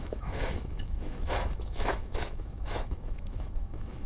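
Close-miked eating of stir-fried instant fire noodles: a string of about five wet mouth noises as the noodles are drawn in and chewed.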